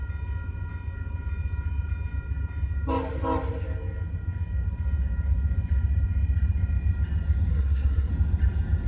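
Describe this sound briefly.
Level-crossing warning bells ringing steadily as a GE P42DC diesel locomotive approaches, its low rumble growing louder.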